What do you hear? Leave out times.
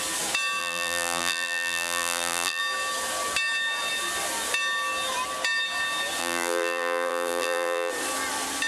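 Santa Fe 3751, a 4-8-4 steam locomotive, letting off loud steady steam hiss with a long, unbroken whistling tone over it and a regular beat of short chuffs.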